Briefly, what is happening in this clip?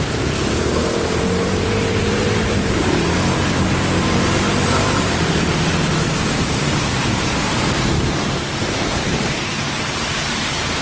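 A scooter engine running in traffic.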